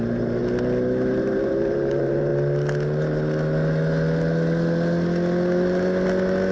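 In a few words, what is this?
car engine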